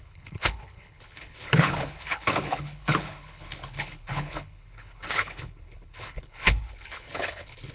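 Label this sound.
hand tools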